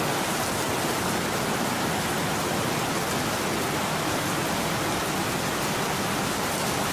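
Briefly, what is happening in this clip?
Steady rain pouring down, an even, unbroken hiss of drops falling on ground and foliage.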